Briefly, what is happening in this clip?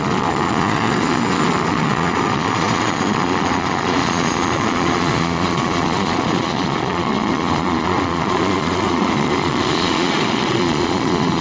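Light single-engine turbine helicopter, an AS350 AStar type, settling onto the ground and running with its rotors turning, its turbine whining steadily over the beat of the main rotor.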